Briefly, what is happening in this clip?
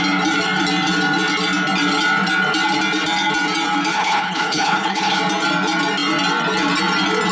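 Many large cowbells worn by a herd of cattle being driven down from alpine pasture, clanging together in a dense, continuous jangle.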